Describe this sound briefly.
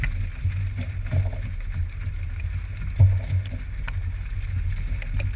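Hooves of a herd of steers moving past close to a ground-level camera in a waterproof housing.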